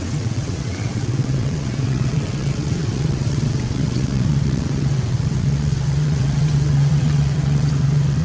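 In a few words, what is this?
vehicle engine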